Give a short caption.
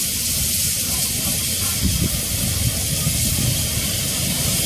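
Steady hiss of steam from a steam locomotive standing at the platform, over a low rumble.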